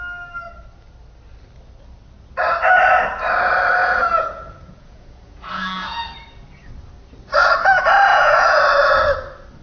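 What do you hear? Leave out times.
Rooster crowing: a fainter call first.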